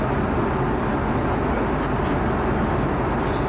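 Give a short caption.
Steady cabin noise of an Airbus A330-300 in cruise, an even rush of airflow and engine drone.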